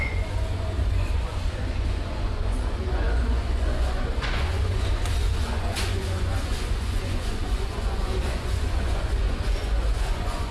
cologne, stadtgarten, soundmap, restaurant
stereofeldaufnahmen im september 07 mittags
project: klang raum garten/ sound in public spaces - in & outdoor nearfield recordings